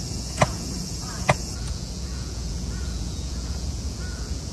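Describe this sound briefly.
Kitchen knife slicing garlic cloves on a wooden cutting board.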